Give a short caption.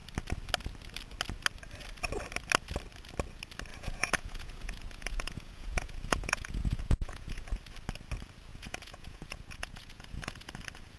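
Carveboard wheels rolling over a wet, flooded road, with scattered clicks and knocks.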